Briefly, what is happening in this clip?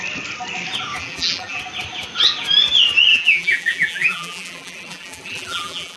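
Birdsong.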